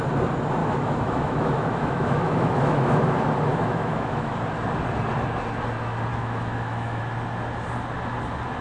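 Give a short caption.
Tokyu 5000 series electric train running, heard from inside the car.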